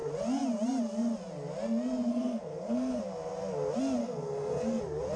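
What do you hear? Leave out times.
FPV racing quadcopter's motors and propellers whining, the pitch swooping up and down constantly with the throttle.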